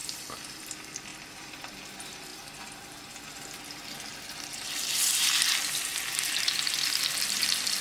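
Sockeye salmon fillets sizzling in hot olive oil in a nonstick frying pan. The sizzle grows louder about four and a half seconds in, as a second fillet is laid in.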